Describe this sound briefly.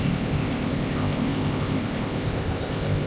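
Steady idle hum of a powered-up WFL M35-G Millturn CNC turning centre, its hydraulic unit and cabinet cooling running.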